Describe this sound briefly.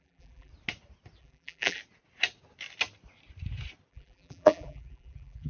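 Bamboo pole being split lengthwise by hand, its fibres cracking and snapping as the split is forced open.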